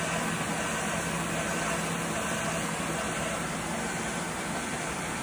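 Gerber Sabre CNC router running with its dust extraction, a steady rush of noise over a low, even hum. It fades out right at the end.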